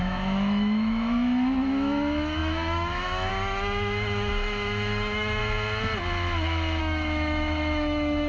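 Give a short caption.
Supersport racing motorcycle engine at high revs, heard onboard with wind rush. The engine note sags and climbs through the corners.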